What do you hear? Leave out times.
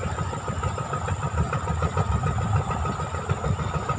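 Steady low rumble of outdoor noise, with a constant high, thin insect whine above it.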